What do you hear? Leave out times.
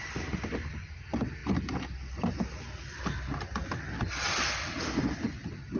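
Plastic centre-console trim cover on a Toyota C-HR being pressed and knocked into place: a series of light clicks and knocks.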